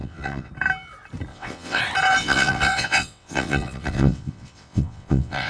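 Cordless drill whining in short bursts, the longest about two to three seconds in, drilling through plywood. In the second half come several knocks and thuds as a steel bracket is handled against the plywood.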